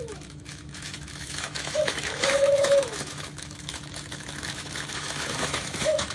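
Foil and plastic bags of diamond-painting drills crinkling as they are handled and sorted, louder about a third of the way in. A soft rising-and-falling tone sounds three times in the background.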